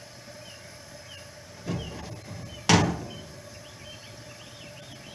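Hand handling noise: a soft rustle about one and a half seconds in, then a sharp knock a second later, the loudest sound. Underneath, a Coleman white-gas stove burner runs with a steady hiss, flaring a large yellow flame, the sign of dirty burner plates and old fuel, and small birds chirp throughout.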